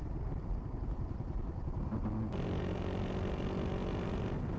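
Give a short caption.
Motorcycle engine running while riding, under heavy wind rumble on the microphone.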